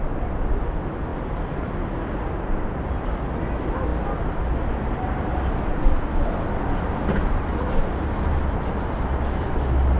Tweede Atjehstraat, Indische Buurt, Amsterdam, Netherlands - Muiderpoort Station
Fireworks, a dog, and trains
December 2018